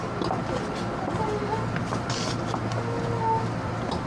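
Interior ambience of a JR 209 series 2100-subseries electric train standing at the platform: a steady low hum with scattered clicks and knocks.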